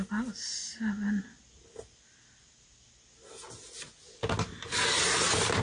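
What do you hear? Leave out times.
Paper being cut and handled on a sliding paper trimmer: several scraping swipes of the cutter along the rail.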